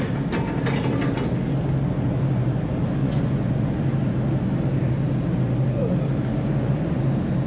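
Steady low drone of a large running engine, with a few light clicks near the start.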